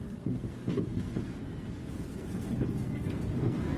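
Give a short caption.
Electric commuter train running along the line, heard from inside the front car behind the driver's cab: a steady low rumble of wheels and motors with short sharp clicks at uneven intervals.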